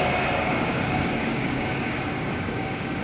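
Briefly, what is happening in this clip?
Amtrak Northeast Regional train led by Siemens ACS-64 electric locomotive 600 passing close by, its Amfleet coaches rumbling and clattering over the rail joints.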